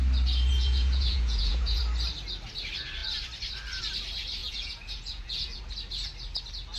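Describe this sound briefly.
A flock of baya weavers chattering and chirping around their hanging nests in a coconut palm, a dense, rapid twittering with scattered single calls.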